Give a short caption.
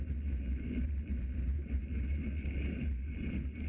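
Mountain bike rolling fast down a dirt forest trail, heard through an action camera mounted on the frame: a steady deep rumble of tyre and wind.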